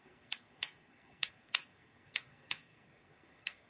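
A ring light's control button clicked four times in a row, each press heard as a double click, press and release, as the light steps through its colour modes.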